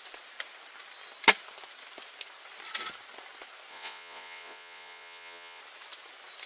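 Metal camping cookware handled at a wooden table: faint clinks and a short scrape of a spoon and pot against a pan, with one sharp clink about a second in.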